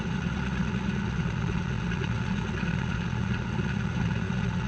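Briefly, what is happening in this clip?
Cessna 172's piston engine and propeller running at low taxi power, heard from inside the cockpit as a steady drone.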